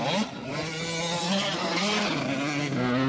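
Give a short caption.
KTM SX 85's 85 cc two-stroke single-cylinder engine revving hard.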